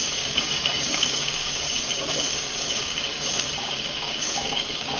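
Steam hissing through a Stuart S50 model mill engine as steam is first let in and the flywheel is turned by hand, with irregular puffs of steam while condensate is cleared from the cylinder.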